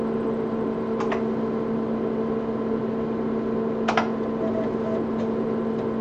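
Steady low electrical hum, with computer keyboard keystrokes on top: one click about half a second in and a quick double click about three and a half seconds in.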